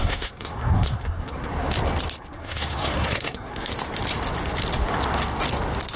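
A bunch of keys jangling against a padlock and steel chain as they are handled: a run of small metallic clicks and jingles, with a sharper clack at the end.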